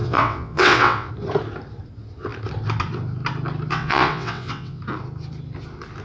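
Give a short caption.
Handling noise from pulling the foam head liner out of a KYT full-face helmet: a string of sharp clicks and knocks from the liner's fasteners and the shell, with softer rustling between them.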